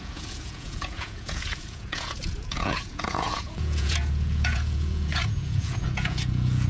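Raw rice poured into a pot of sizzling chicken, then stirred with a metal spatula that scrapes against the pot again and again. A steady low rumble comes in about halfway through.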